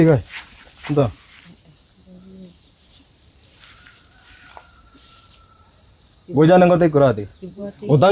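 Steady, high-pitched chorus of chirping insects with a fast, even pulse. A person's voice speaks briefly just after the start and twice near the end, louder than the insects.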